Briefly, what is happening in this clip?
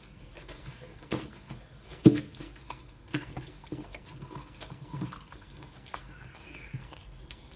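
A puppy chewing frozen raw chicken bones: irregular short clicks and crunches.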